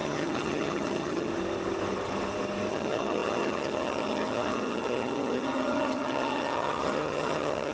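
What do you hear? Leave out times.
Porsche race car engine heard from inside the cockpit at racing speed. The pitch climbs repeatedly as it pulls through the gears.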